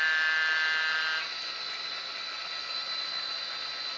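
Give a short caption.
Tsunami sound decoder in an HO-scale diesel locomotive playing steady engine running sound through the model's small speaker, with a mechanical, rattly character.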